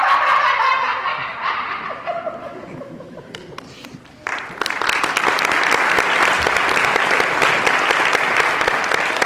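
Laughter fading over the first few seconds, then an audience breaking into applause about four and a half seconds in, many hands clapping steadily.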